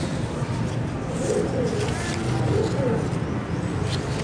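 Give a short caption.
Dove cooing.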